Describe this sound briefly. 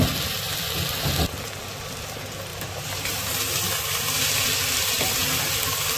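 Freshly added chopped onions sizzling in hot oil and ghee in a metal pot, stirred with a spoon.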